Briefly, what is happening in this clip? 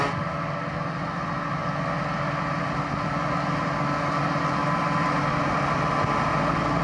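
Claas Jaguar 940 forage harvester running under load while picking up and chopping grass, a loud, steady engine and chopper hum, with a tractor running alongside.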